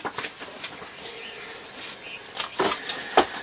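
Loose sheets of paper rustling and being handled, with scattered light clicks and knocks; the sharpest knock comes about three and a half seconds in.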